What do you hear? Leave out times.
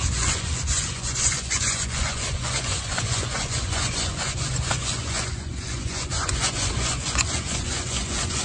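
Main water shutoff gate valve being turned closed by its handwheel: faint, continuous rubbing and scraping from the wheel and stem as it turns, over a low steady rumble.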